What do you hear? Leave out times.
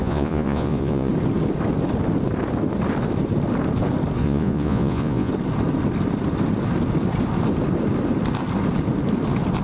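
Steady, loud wind buffeting a handlebar-mounted action camera's microphone as the bicycle rides along, with a rumble of riding noise underneath.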